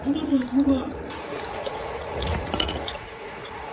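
A person hums two short notes, followed by faint scattered clicks and crinkles from handling a plastic food wrapper.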